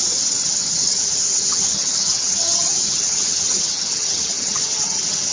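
Steady, high-pitched drone of a summer cicada chorus, an unbroken hiss-like buzz.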